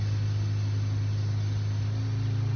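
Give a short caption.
Car engine running while parked.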